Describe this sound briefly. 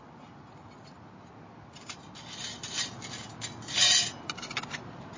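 Thin metal panels of a folding pocket wood stove clinking and scraping against each other as they are handled, in a few short bursts.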